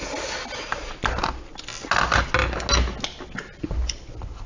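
Close-up eating sounds: cream-sauce noodles being slurped and chewed, with utensils clicking and scraping against a plastic takeaway tray. The loudest stretch comes from about one and a half to two and a half seconds in.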